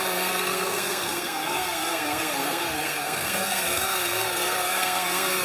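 Several chainsaws revving at once, their pitches wavering up and down and crossing one another.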